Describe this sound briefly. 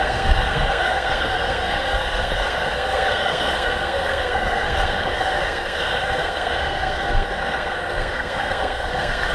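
Steady wind buffeting on the microphone and tyre noise from a bicycle riding over snow.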